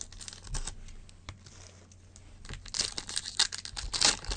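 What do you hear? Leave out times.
Shiny trading card pack wrappers being torn open and crinkled by gloved hands: irregular tearing and crackling.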